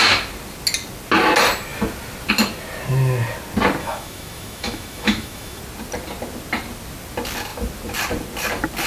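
Small steel bolts, nuts and washers clinking and clicking as they are picked up from the workbench and started by hand on a chain sprocket's hub. A sharp clatter comes right at the start and another about one and a half seconds in, then a run of light ticks near the end.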